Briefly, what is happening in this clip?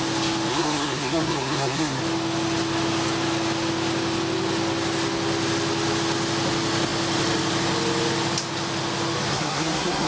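Diesel railcar running along the track, heard from inside the car behind the driver's cab.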